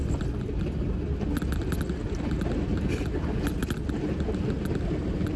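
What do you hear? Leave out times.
Steady low rumble of a truck's engine and tyre noise heard from inside the cab at highway speed, with occasional faint clicks and rattles.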